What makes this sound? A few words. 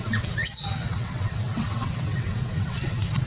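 animal call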